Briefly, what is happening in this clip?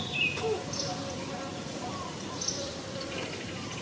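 Birds chirping over and over in short calls, over a steady background hiss.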